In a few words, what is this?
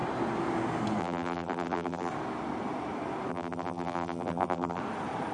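fire engine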